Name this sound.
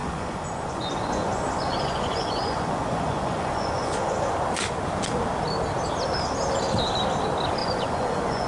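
golf club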